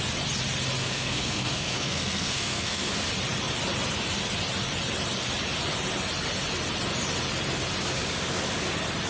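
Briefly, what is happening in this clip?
Bottled-water packaging line running at its film shrink-wrapping machine: a steady, even hiss with a faint low hum underneath.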